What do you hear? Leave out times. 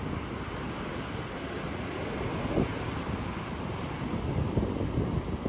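Ocean surf washing against a rocky shoreline.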